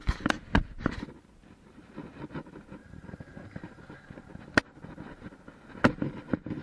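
A FAT MAX scooter converted to an electric hub drive, rolling over cracked asphalt: a faint steady rolling noise broken by scattered sharp knocks and clatters as the scooter jolts, three close together near the start and two more later on.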